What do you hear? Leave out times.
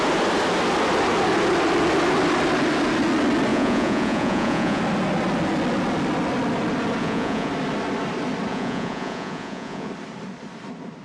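Jet aircraft engine noise.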